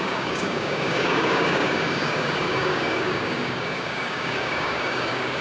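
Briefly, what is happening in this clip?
Airbus A319's twin CFM56 turbofan engines running at low taxi thrust.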